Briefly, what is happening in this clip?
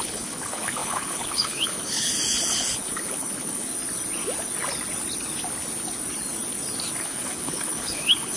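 Bird ambience: scattered chirps and short rising whistles over a steady high-pitched insect drone.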